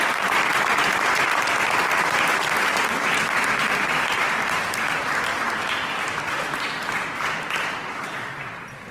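Audience applauding, the clapping thinning out and dying away over about nine seconds.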